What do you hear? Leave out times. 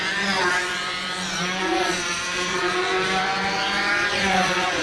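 The two small engines of a twin-engine, four-wing control-line model plane run at full speed as it circles the pilot.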